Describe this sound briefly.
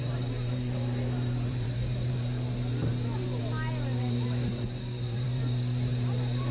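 Crowd of many people talking at once all around, over a steady low hum and a constant hiss.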